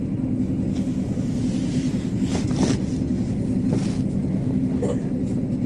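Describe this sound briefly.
Inside a moving regional train: a steady running rumble and hum of the carriage on the rails.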